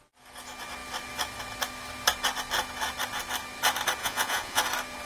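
A wood chisel scraping in short, irregular strokes along a crack in a wooden reed pan, lifting small wood shavings.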